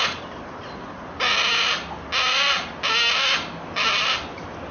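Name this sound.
cockatoo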